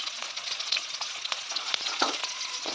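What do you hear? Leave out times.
Chopped onions sizzling in hot oil with mustard seeds in a metal kadai.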